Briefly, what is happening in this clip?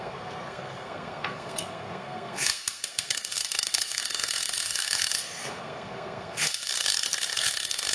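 MIG welder laying plug welds on steel chassis legs.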